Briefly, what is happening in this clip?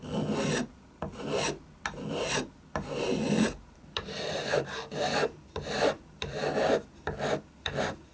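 Hand tools shaping the sides of an ebony violin fingerboard to follow the neck.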